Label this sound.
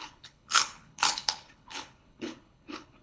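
chewing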